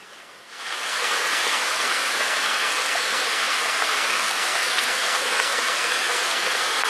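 A small stream running low, trickling and splashing over moss-covered limestone tufa terraces: a steady rushing that starts about half a second in. One sharp click sounds near the end.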